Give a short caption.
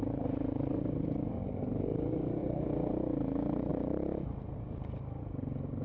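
Enduro dirt bike engine heard from a helmet camera, revving up and down as the bike is ridden over a rough dirt trail, easing off briefly late on. Scattered knocks and rattles come from the bike over the rough ground.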